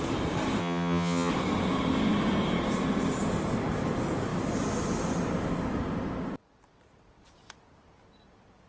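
Electric passenger trains running past a station platform, a regional multiple unit on the far track and a red S-Bahn Stuttgart unit close by, with steady rolling and traction noise. It cuts off abruptly about two-thirds of the way through, leaving a quiet background with a few faint clicks.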